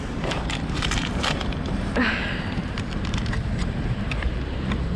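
Steady low rumble of vehicle traffic in a car park, with a few light clicks and a short squeak about two seconds in.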